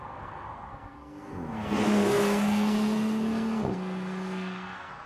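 2018 Audi SQ5's turbocharged V6 accelerating hard, its note climbing slowly for about two seconds, then dropping sharply with an upshift about three and a half seconds in and fading away. Before that, steady road and tyre noise.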